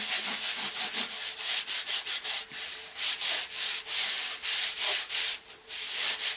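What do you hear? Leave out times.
Bare hands rubbing the back of a sheet of paper laid over an inked Styrofoam printing plate to transfer the ink: a fast run of dry, hissy back-and-forth strokes.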